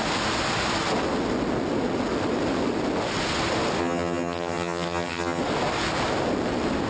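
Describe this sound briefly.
Sea-Doo personal watercraft under way: water rushing along the hull and wind buffeting the microphone over the engine.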